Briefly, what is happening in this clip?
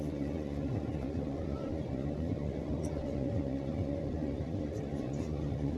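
Steady low engine and road rumble heard from inside a car's cabin as it drives slowly.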